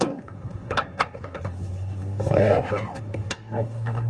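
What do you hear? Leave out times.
Irregular metallic clinks, taps and scrapes of a wrench and a ratchet with a slotted oxygen-sensor socket being fitted and turned on a front oxygen sensor threaded into the exhaust pipe, giving it its final torque. A steady low hum runs underneath.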